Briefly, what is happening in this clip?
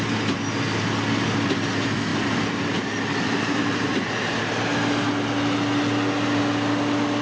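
New Holland TM165 tractor's six-cylinder diesel running steadily under load, pulling a New Holland BigBaler 1290 large square baler as it bales wheat straw. In the latter part the baler's machinery adds irregular clanks and knocks.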